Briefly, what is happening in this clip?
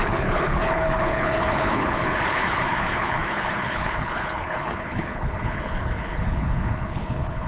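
Radio-controlled model jet's small turbine engine running close by: a loud rushing noise with a steady high whine.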